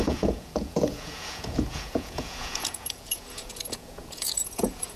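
Fishing gear being handled in a kayak: irregular light clicks and knocks, a quick run of them in the first couple of seconds and a few more near the end.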